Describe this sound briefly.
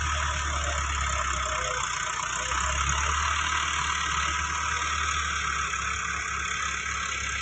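Diesel farm tractor engine running steadily as the tractor drives past towing a disc implement.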